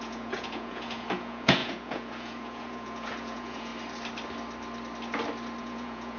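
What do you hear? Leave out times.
A steady appliance hum under light clicks and knocks as spice shakers and a plate are handled while fish pieces are seasoned.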